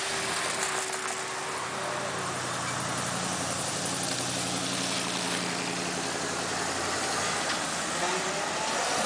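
Vintage woodie station wagons driving slowly past in a line, their old engines running at low speed with a steady low hum, plainest in the first half.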